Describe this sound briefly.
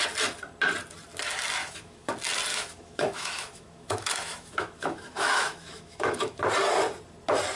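A small plywood block rubbed back and forth under hand pressure over rice grains on a plywood board.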